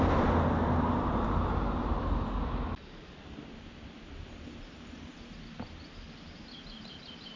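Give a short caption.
Outdoor ambient noise with a low, steady rumble of the kind road traffic and wind make.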